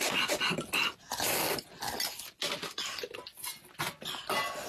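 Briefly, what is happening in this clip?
Close-miked eating sounds: loud slurps of broth drunk straight from a bowl, in irregular bursts, with clinks of chopsticks and tableware.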